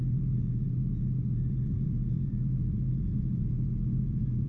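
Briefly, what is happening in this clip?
Tractor's diesel engine running steadily with a low, even drone, heard from inside the cab. It is powering the hydraulics that tip the grain trailer to unload.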